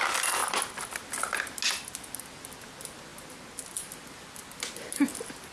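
A pet cat playing with a hand on a wooden floor among clothes: rustling and light scraping for about the first two seconds, then quiet with a few faint clicks and two short soft sounds near the end.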